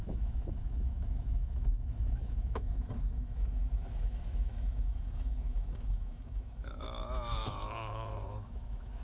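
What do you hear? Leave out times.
Small Fiat car's engine and road rumble heard from inside the cabin, driving slowly: a steady low rumble.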